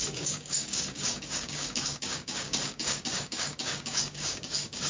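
Plastic trigger spray bottle squeezed over and over, spritzing liquid onto a sponge cake layer to soak it. It makes a quick, even run of short sprays, several a second.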